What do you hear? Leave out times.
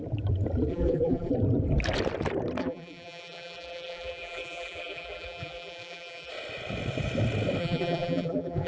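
Underwater breathing of a scuba diver.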